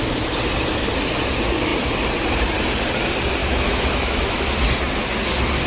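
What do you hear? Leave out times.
Steady shop background hum and hiss, with a handful of short clicks and rustles from items being handled.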